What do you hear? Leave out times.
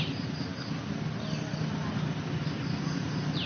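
Wild birds calling.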